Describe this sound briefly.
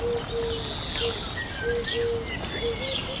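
Birds chirping in the background: short high calls scattered throughout.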